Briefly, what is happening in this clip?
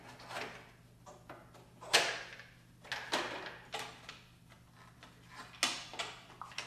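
Irregular clicks, knocks and rattles of engine-bay parts being unclipped and handled by hand while the intake Y-pipe is taken apart, with a few sharp clacks louder than the rest.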